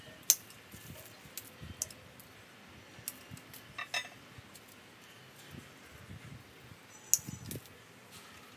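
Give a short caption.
Pruning shears snipping through small ficus twigs and leaves: repeated short, sharp clicks, irregularly spaced.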